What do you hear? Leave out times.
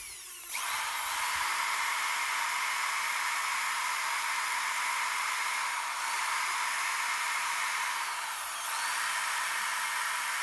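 Bosch GSB 20-2RE hammer drill's brushed motor running free at full speed with a steady high whine.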